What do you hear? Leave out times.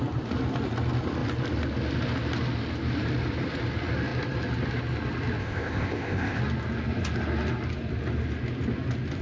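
HO scale model train, a steam locomotive pulling ore cars, rolling past with a steady hum and rumble of wheels on track.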